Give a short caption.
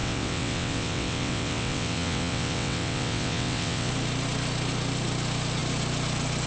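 The 14 hp gas engine of a Woodland Mills HM126 portable bandsaw mill runs steadily under load as the band blade cuts through a cedar log. The sound shifts abruptly a few times.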